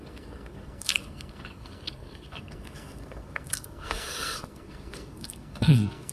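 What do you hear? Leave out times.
Close-miked mouth sounds of eating firm instant noodles: wet chewing, smacking and slurping with many sharp clicks.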